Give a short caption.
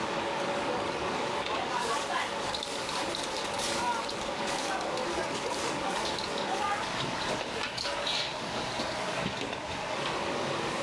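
Commercial kitchen ambience: a steady roar of ventilation and burners with background voices and scattered clicks of utensils. Fried chicken is being tossed by hand in sauce in a stainless-steel bowl.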